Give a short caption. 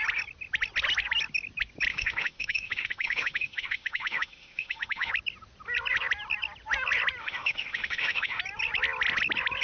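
Quail calling: a dense run of short, rapidly repeated call notes, several birds or calls overlapping.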